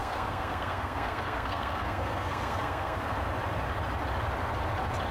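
British Rail Class 33 diesel locomotive's Sulzer 8LDA28 engine running as it slowly approaches hauling coaches: a steady low rumble with a broad mechanical noise, growing slightly louder as it nears.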